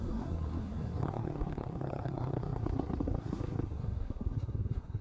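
Honda CRF230F dirt bike's single-cylinder four-stroke engine running while being ridden, its exhaust note turning rougher with rapid firing pulses about a second in.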